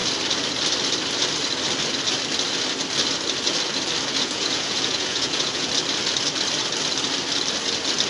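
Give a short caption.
Heavy rain pouring onto a corrugated metal roof: a loud, steady hiss.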